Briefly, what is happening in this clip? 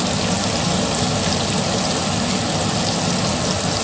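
Corn-flour-coated chicken drumsticks deep-frying in a pan of hot oil: a steady, dense sizzle and crackle.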